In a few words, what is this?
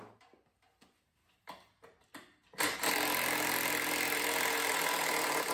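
impact driver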